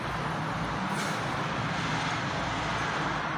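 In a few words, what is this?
traffic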